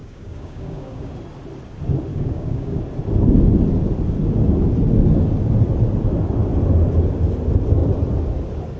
Thunder - near and distant rumblings